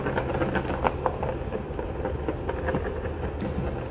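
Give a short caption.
A plastic ball rolling and rattling around a circular plastic track toy as a kitten bats at it.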